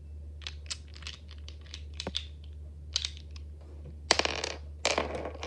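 Small ornamental pumpkins clenched and rubbed together: a series of light clicks and scrapes, then two louder scraping rubs near the end, each about half a second long.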